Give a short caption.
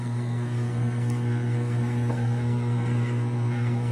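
Microwave oven running, heating a mug of coffee: a steady electrical hum that holds the same note throughout.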